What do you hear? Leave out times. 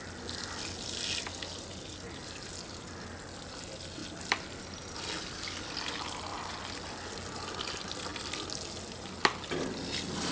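Water running from a kitchen tap into a sink, a steady hiss with a few sharp knocks of things being handled.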